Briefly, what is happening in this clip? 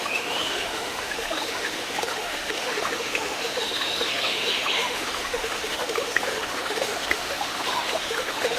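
Steady sound of running water, like a stream.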